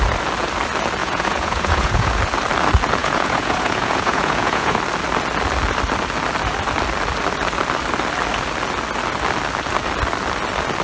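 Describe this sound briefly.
Steady rain falling on standing water and plants, an even hiss throughout.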